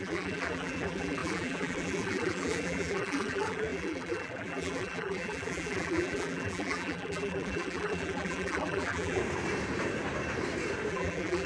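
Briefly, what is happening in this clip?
Loaded or empty coal hopper cars of a freight train rolling by: steady loud rumble and clatter of steel wheels on the rails, with clickety-clack over the joints. A thin, steady high squeal from the wheels runs over it.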